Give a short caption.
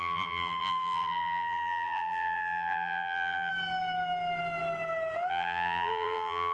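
Emergency-vehicle siren wailing loudly.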